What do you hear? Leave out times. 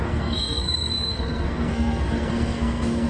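A diesel-hauled freight train passing close by.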